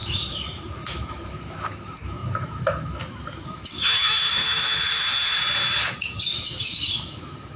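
Benz Werkz BZ-8004 cordless drill-driver backing screws out of a plastic fan motor housing. It runs in short bursts, with one steady whining run of about two seconds midway, followed by several quick bursts. A few light clicks fall between the runs.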